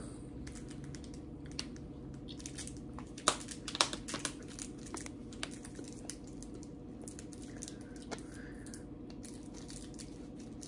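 Someone chewing a sticky filled candy: scattered small clicks and crackles, a cluster of louder ones about three and a half seconds in, over a steady low hum.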